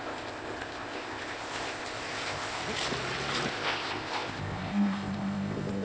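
Road vehicles driving over the railroad grade crossing close by: tyre and road noise swelling as one car passes about two and a half seconds in, then a second vehicle's engine humming as it pulls up and starts across.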